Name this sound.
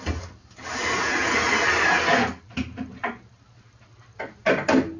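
cordless drill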